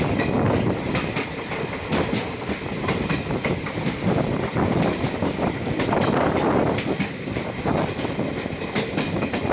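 Moving passenger train heard from aboard, with a continuous loud rumble of wheels on rail and frequent irregular sharp clacks from the wheels.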